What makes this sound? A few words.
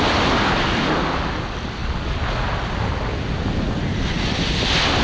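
ocean waves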